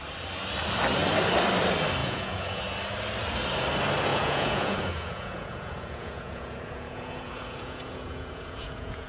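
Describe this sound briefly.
Jeep Grand Cherokee SUV revving in repeated bursts as it ploughs through mud, the engine pitch climbing and falling back with each burst.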